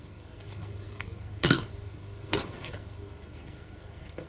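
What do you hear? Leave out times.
Scissors snipping and clicking.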